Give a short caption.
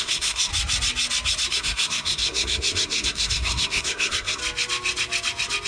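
Hand-drill friction fire-lighting: a mullein spindle spun fast back and forth between the palms, grinding in the notch of a wooden hearth board.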